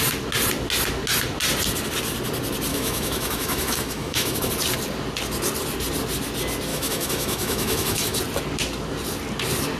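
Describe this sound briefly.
A crayon shading across paper on a clipboard: a steady dry rubbing and scratching.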